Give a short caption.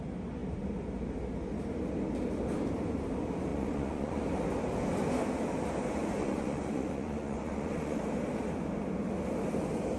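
Bombardier 5000-series Chicago 'L' rapid-transit car running at speed, heard from inside the car: a steady rumble of wheels on rail.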